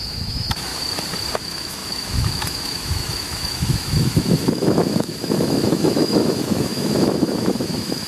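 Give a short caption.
Insects trilling steadily on one high pitch, unbroken throughout.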